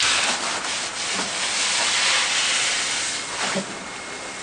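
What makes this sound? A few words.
hose spray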